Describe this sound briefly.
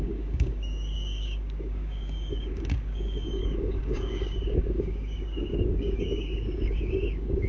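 Bird calls: short, high chirps repeated many times, over a steady low hum and soft low sounds.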